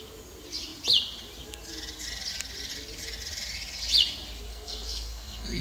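A small songbird calling with two short, high chirps that sweep downward, about three seconds apart, and fainter chirps between them.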